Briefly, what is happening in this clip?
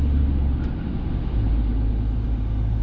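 Lorry's diesel engine and road noise heard inside the cab while driving.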